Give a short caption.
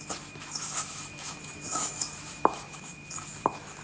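Hand kneading a soft maida (flour) dough in a stainless steel bowl: soft rubbing and squashing of the dough, with three sharp taps against the metal bowl, over a steady low hum.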